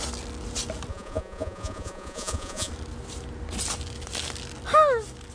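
A hand brush sweeping spilled potting soil and grit across a wooden shelf: a series of short scratchy strokes. Near the end, a short pitched sound that falls in pitch is the loudest moment.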